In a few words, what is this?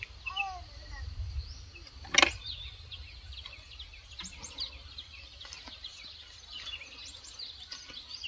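hoe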